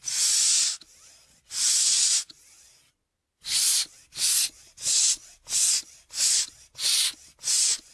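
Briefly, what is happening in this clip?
Bicycle pump releasing air in a series of short hisses.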